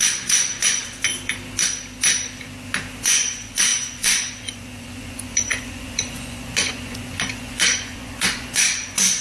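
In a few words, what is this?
socket wrench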